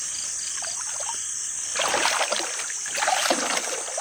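Water splashing and dripping in irregular strokes from about two seconds in. Before that, insects chirp steadily at about four chirps a second.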